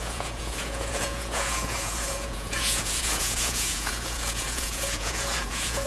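Paper towel rubbing over a freshly oiled Stargazer cast iron skillet, inside and then the underside, a soft scratchy wiping in strokes that gets louder about two and a half seconds in. It is the excess oil being wiped off before the pan goes into the oven to season.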